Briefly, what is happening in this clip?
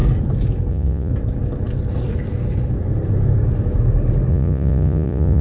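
Car interior.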